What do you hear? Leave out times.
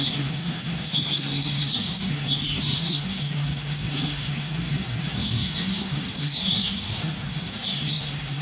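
Countryside ambience: a steady high insect drone with birds chirping in short repeated phrases.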